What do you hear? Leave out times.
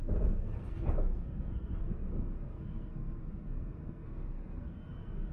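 Paris T3a tram running on its track: a steady low rumble with irregular knocks and clunks from the car.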